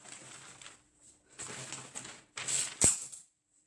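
A large sheet of pattern paper being slid and shifted across a table: rustling in three bouts, with a sharp tap about three seconds in.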